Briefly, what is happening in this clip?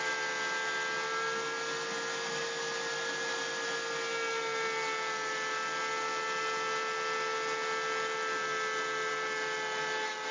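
Table-mounted router running at full speed with a steady high whine, routing a groove along a pine 2x4 fed past the bit, with a hiss of cutting over it. The pitch wavers slightly a few times.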